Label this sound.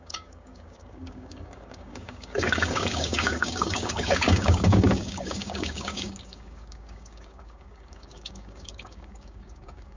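coolant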